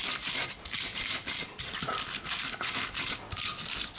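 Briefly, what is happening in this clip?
Spices being ground by hand on a stone.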